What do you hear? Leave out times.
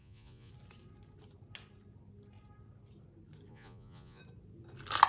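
Slime being squeezed and worked by hand.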